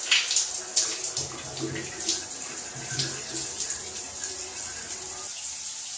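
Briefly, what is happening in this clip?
Running water in a bathroom.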